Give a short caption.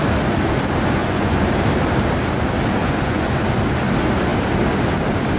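River water pouring through a gap in a concrete weir and crashing into churning white water below: a loud, steady rush.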